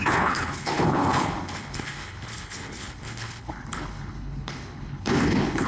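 Table tennis rally: the ball clicks sharply and repeatedly off the paddles and the table. There are two louder rushes of noise, one at the start and one about five and a half seconds in.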